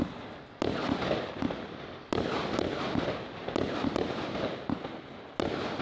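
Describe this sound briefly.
A 25-shot, 25 mm-calibre firework battery firing.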